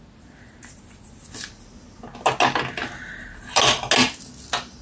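Adhesive tape being cut with scissors: some short rustles of the tape, then a few sharp scissor snips about four seconds in, the loudest sounds here, and one more click near the end.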